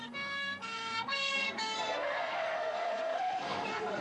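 Two-tone siren alternating between a high and a low note for about two seconds, then tyres screeching as a car skids to a stop.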